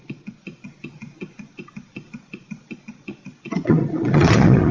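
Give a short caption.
Volvo 850 TDI's five-cylinder diesel engine being started.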